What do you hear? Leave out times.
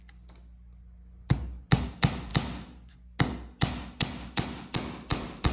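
Hammer tapping small 4d nails, their heads clipped off, into a pine board.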